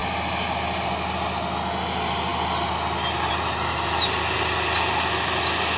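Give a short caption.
Komatsu D50A crawler bulldozer's diesel engine running steadily under load as it pushes a pile of sandy soil, getting louder as it comes closer.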